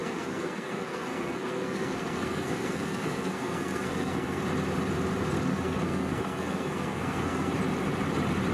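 Kubota DC-93 crawler rice combine harvester's diesel engine running steadily under load as it drives through a muddy rice paddy.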